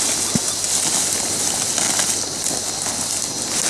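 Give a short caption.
Footsteps crunching and swishing through dry grass as people and a dog walk uphill.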